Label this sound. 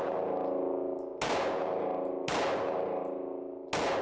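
pistol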